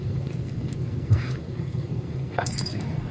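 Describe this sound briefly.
A dog's metal collar tags clinking in small irregular jingles as a Labrador retriever noses and mouths at a mandarin orange, over a steady low hum.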